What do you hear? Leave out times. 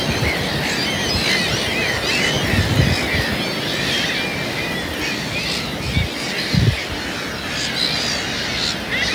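A large flock of gulls calling: a dense, continuous chorus of short squawks and cries over a steady hiss of open air.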